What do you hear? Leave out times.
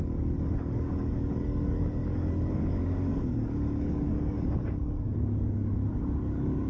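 Single-cylinder four-stroke dual-sport motorcycle engine running under way on a gravel road, with wind rush over the microphone.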